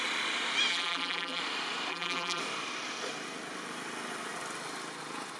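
Steady outdoor background noise, like distant traffic, with a brief high chirp about half a second in and a short falling call near the end.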